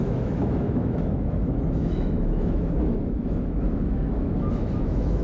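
A 1930s vintage subway car running on the rails, heard from inside the car: a loud, steady rumble of wheels and running gear.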